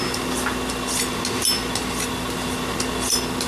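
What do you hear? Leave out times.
Fingers rubbing along a stainless steel kitchen knife blade.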